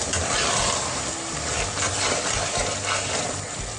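Metal ladle stirring mutton curry in a pressure cooker over a high flame, scraping and clicking against the pot a few times while the meat and onions sizzle.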